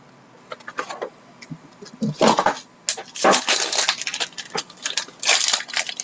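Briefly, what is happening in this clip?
Foil-wrapped trading card packs and their cardboard hobby box being handled: irregular crinkling and rustling of wrappers with small clicks and knocks as packs are pulled from the box and stacked on a table.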